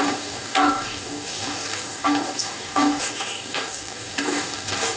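Wooden spatula stirring peanuts, chana dal, pumpkin seeds and cashews frying in oil and ghee in a stainless steel pan. Irregular knocks and scrapes against the pan, several with a short metallic ring, over a faint sizzle.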